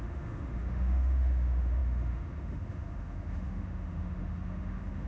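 Off-road vehicle's engine running with a steady low rumble as it drives through snow, swelling louder for about a second and a half near the start before settling back.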